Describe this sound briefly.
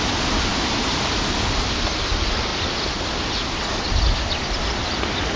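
Strong wind rustling the leaves of trees and bushes, a steady hiss.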